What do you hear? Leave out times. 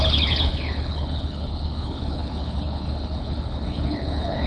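Birds calling: a series of short falling chirps.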